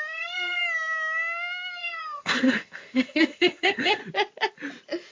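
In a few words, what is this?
cat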